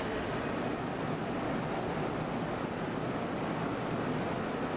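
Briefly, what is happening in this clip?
Electric commuter train on the Hanshin Namba Line running along the platform, a loud, steady rumble and rail noise throughout.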